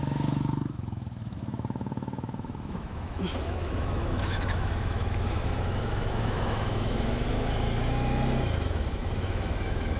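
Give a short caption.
A column of touring motorcycles rides past one after another at low speed, engines running.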